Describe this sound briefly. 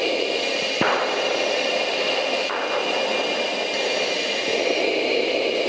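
In-flight jet aircraft noise.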